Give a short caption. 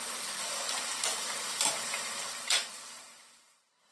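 A steady hiss of soup simmering in a metal pot, with a few sharp clinks of a ladle against the pot.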